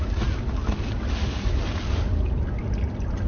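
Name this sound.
plastic bag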